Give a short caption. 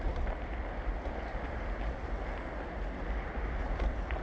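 Wind buffeting a moving GoPro's microphone: a steady low rumble and rushing noise with a few faint ticks.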